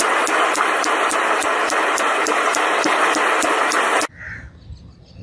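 Hammer blows on a red-hot steel bar lying on an anvil block, about three and a half sharp strikes a second over a steady hiss. Both cut off abruptly near the end.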